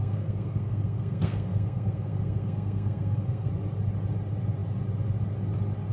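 Steady low hum with a single sharp click about one and a half seconds in.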